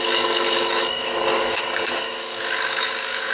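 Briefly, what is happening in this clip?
WEN scroll saw running steadily, its reciprocating blade cutting through a wooden board as it is fed by hand, a steady machine hum with the rasp of the blade in the wood.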